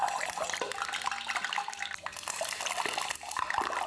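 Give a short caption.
Hot rice bran oil in a small stainless steel pot spitting and crackling hard because a drop of water has got into it: a dense sizzle full of fine pops.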